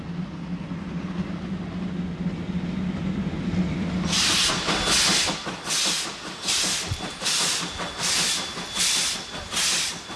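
A steady low hum over a noise haze, then, about four and a half seconds in, a Belgian type 29 steam locomotive's exhaust beats set in: sharp hissing chuffs from the chimney, about one and a half a second, as the engine works slowly along the track.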